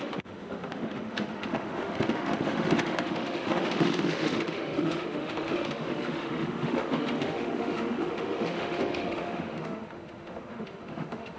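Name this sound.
steam locomotive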